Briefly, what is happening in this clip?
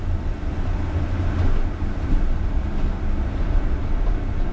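UTTZ-6241.01 (MAZ-203T) trolleybus under way, heard from the driver's cab: a steady low rumble of the running gear and tyres on the snow-covered road, with a few faint ticks from the body.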